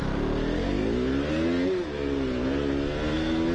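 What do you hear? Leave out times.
KTM RC sport bike's single-cylinder engine under way, its revs climbing and falling several times as the rider accelerates and eases off.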